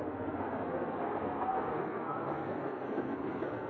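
Busy street-market din: a loud, steady mix of many distant voices and traffic noise, with no single sound standing out.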